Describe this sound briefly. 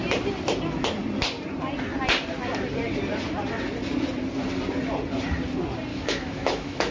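Busy street-food stall: background voices and a steady hum.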